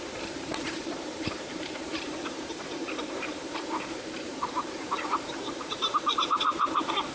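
Chukar partridge calling: faint scattered short notes, then from about six seconds in a fast run of short, clucking notes. A single sharp click about a second in.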